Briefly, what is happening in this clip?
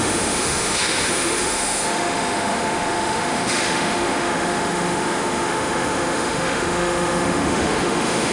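Loud, steady industrial machinery din of a drop-forging shop: a continuous noisy roar with a steady multi-tone hum underneath, shifting slightly a few times, with no distinct hammer blows.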